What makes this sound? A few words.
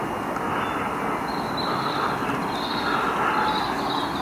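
outdoor ambience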